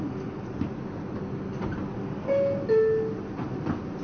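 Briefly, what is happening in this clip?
Interior of an R142 subway car.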